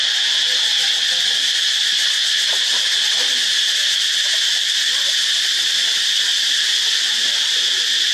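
Steady, unbroken high-pitched drone of insects.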